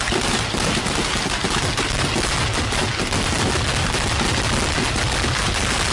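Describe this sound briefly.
Fireworks going off in a dense barrage.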